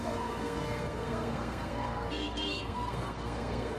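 Street traffic noise with people's voices, and a car horn sounding briefly about two and a half seconds in.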